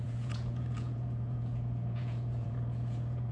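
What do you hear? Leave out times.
A steady low mechanical hum, with scattered short clicks and rustles over it.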